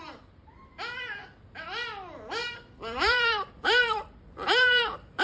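Kitten meowing over and over, a string of short mews that each rise and fall in pitch, coming louder in the second half. The owner puts the constant crying down to the kitten being in pain.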